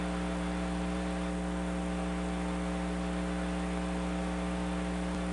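Steady electrical mains hum with a stack of overtones, low in level and unchanging.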